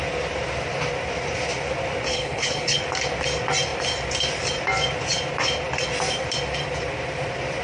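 Wooden spatula stirring dry cinnamon sticks in a nonstick kadai: a run of light clicks and taps as the sticks knock on the pan, some with a brief metallic ring, over a steady background hum.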